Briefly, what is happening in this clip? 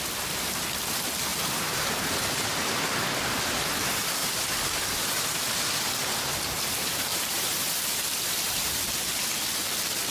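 Dry fallen autumn leaves rustling and skittering along the ground in the wind, a continuous dry hiss that swells in gusts.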